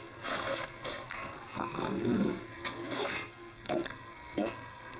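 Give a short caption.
A pug lying on its back, making irregular breathy grunts and snuffles through its short nose as its belly is rubbed.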